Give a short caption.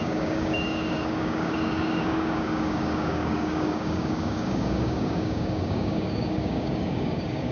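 Heavy construction equipment engine running steadily.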